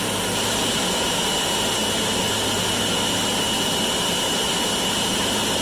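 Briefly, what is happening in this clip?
Boeing 777-200ER jet engines idling at close range: a steady loud rush with a high whine held at one pitch and a low hum underneath.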